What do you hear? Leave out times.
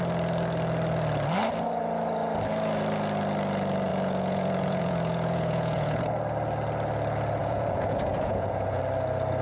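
C7 Corvette Stingray Z51's 6.2-litre LT1 V8 exhaust, fitted with an AWE off-road X-pipe that deletes the secondary catalytic converters, under medium acceleration. The engine pitch climbs and drops back at each of several upshifts.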